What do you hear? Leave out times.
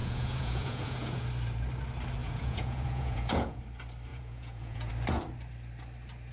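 Diesel dump truck's engine running steadily as the bed tips and the load of soil and rock slides out.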